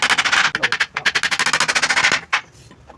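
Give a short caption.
Hammer driving nails into the boards of a wooden frame.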